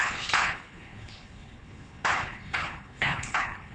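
Chalk writing on a blackboard: short, sharp scraping strokes, two near the start and four more in the second half after a quiet pause of about a second and a half.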